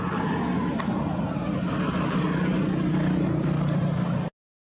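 Motor vehicle engine running steadily with a low hum, cut off suddenly by an edit near the end.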